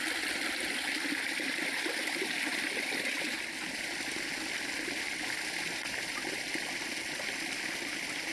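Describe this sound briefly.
Small waterfall of water spilling from stone culvert pipes over rocks into a shallow pool: a steady trickling and splashing.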